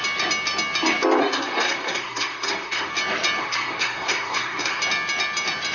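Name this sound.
steam whistle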